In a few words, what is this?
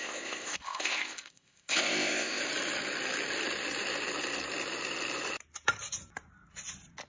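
ice shaver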